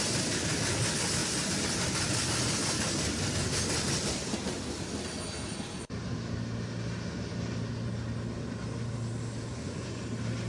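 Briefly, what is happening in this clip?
Freight train tank cars rolling past close by: a steady loud rush of steel wheels on the rails.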